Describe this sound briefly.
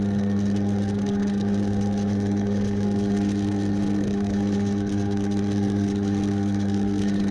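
Airplane's propeller engine running steadily in flight: an unchanging low-pitched drone with a stack of overtones.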